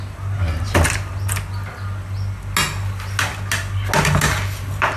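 Metal spoon clinking and scraping against a metal cooking pot as pieces of boiled stingray are scooped out, a run of sharp clinks, most of them in the second half. A low steady hum runs underneath.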